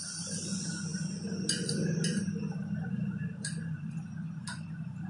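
A spoon stirring minced chicken filling in a bowl, clinking against the side of the bowl four times, over a low steady hum.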